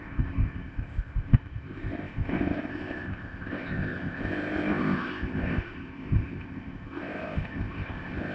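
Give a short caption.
Honda dirt bike engine running under a trail ride.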